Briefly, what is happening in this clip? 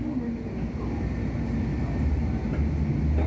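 Hong Kong Light Rail Phase III train running on the track, a steady low rumble with a faint hum.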